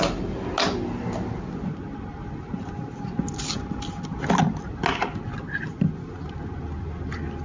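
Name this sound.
slime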